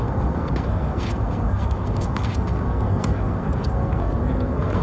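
A tennis rally on a hard court: scattered short, sharp knocks of racket strikes, ball bounces and shoe steps over a steady low rumble.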